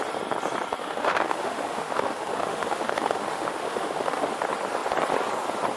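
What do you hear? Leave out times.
Steady rushing wind and road noise from riding a road bicycle at speed, with crackly buffeting on the microphone.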